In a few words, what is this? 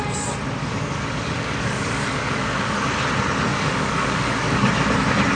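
diesel locomotive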